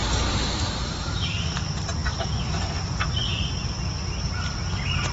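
Outdoor ambience: a steady high insect buzz that sets in about a second in, a few short falling bird chirps, and a low rumble underneath.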